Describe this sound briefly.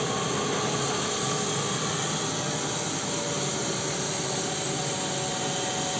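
Sawmill saw running and cutting through a mahogany log.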